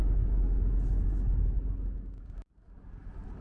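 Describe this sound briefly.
Steady low rumble of a moving passenger train, heard from inside the carriage.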